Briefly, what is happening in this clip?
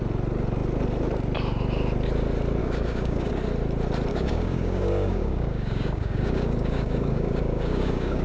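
Bajaj Dominar 400 single-cylinder motorcycle engine running under load as the bike is ridden up a steep, rough off-road climb, with scraping from the track surface.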